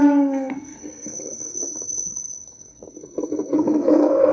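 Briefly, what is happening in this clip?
Distorted feedback from a contact microphone held to a desktop speaker and run through a Boss DS-1 distortion pedal.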